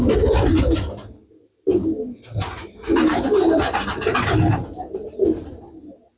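Domestic pigeons (Teddy high-flyers) cooing in several separate bouts with short pauses between them.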